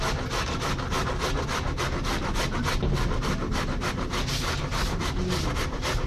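Food being grated by hand on a grater: a quick, even rhythm of rasping strokes that stops just before the end, with one louder knock a little past the middle.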